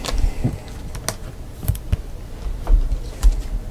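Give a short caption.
Panini Prizm trading cards being handled and sorted by hand: scattered light clicks, taps and short slides of card against card at irregular moments.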